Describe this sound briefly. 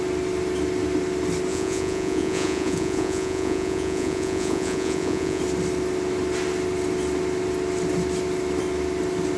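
Meat cleaver chopping a whole fish into steaks on a plastic cutting board.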